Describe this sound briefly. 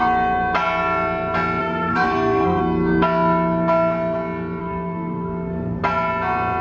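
Peal of five swinging Ambrosian-system church bells tuned E, F♯, G♯, A and B. Their strokes come in quick, overlapping succession, each stroke ringing on into the next.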